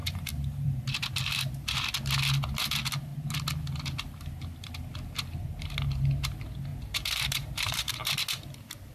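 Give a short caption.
Plastic pieces of a hand-held intersecting-circles twisty puzzle clicking and rattling rapidly in their clear acrylic track as the two rings are turned, scrambling it, with a few short pauses.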